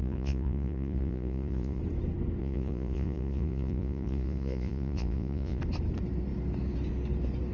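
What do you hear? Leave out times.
Airbus A320 cabin noise while taxiing after landing: the engines' steady low rumble with a constant hum.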